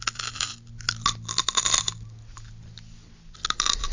Chomping on celery. Most of the breathing and chewing have been edited out. Enjoy!